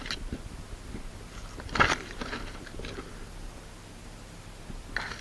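Close rustling and crunching of grass and handling noise, in short bursts at the start, around two to three seconds in, and near the end.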